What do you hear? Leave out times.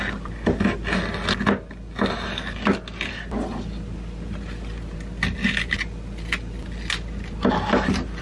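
Knife slicing bell peppers on a plastic cutting board.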